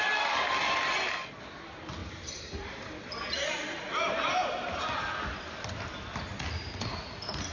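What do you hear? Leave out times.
Basketball game in a gym: the ball bouncing on the hardwood floor as it is dribbled.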